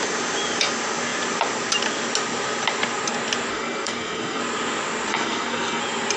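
Ratchet clicking in short, uneven strokes, about a dozen sharp single clicks, as the shift lever's pinch bolt is snugged down onto the splined shifter shaft.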